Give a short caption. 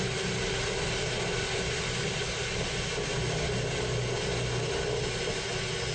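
Cordless drill running continuously at a steady speed as it bores a screw hole into a metal door frame: a steady high whine over grinding noise, with no let-up.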